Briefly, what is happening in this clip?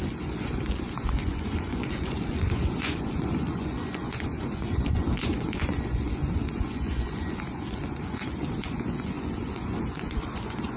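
Brushwood bonfire of dry twigs and branches burning, with a low steady rush of flame and scattered sharp crackles and pops.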